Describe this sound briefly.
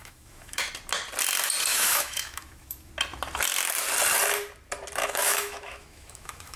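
Metal socket tool on 14 mm bolts.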